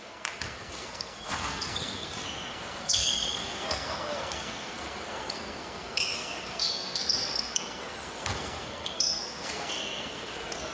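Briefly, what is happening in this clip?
Basketball game on a wooden gym floor: the ball being dribbled, sneakers squeaking and players calling out, echoing in a large hall.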